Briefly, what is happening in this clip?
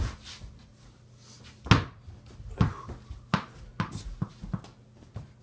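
A mini basketball bouncing and knocking around a bedroom with an over-the-door hoop: about ten irregular thuds and knocks.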